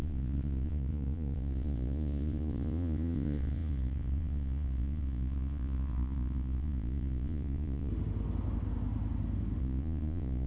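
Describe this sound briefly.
Aprilia sport motorcycle's engine heard from the rider's position.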